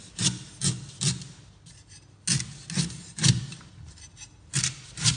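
Large kitchen knife shaving strips off a trimmed young coconut's fibrous husk: short rasping cuts, about two a second, in groups of three or four with short pauses between.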